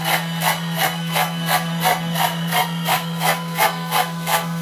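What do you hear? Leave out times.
Thermomix food processor running to froth a martini.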